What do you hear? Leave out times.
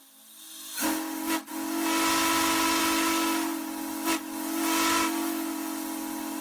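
Two J1 Potomac three-chime steam whistles blowing on a steam manifold: a loud, steady chord of several notes over a hiss of steam. They sound in long blasts broken by brief cut-offs.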